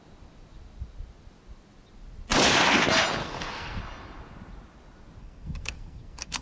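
Savage Axis XP bolt-action rifle in .308 Winchester fired once: a single sharp, loud shot about two and a half seconds in, with an echo trailing away over the next second or so. A few quieter sharp clicks follow near the end.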